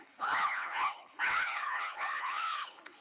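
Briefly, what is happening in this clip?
A group of children shouting their camp unit's chant in unison.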